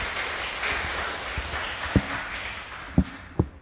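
Congregation applauding in a church, the clapping fading away, with a few dull thumps in the second half.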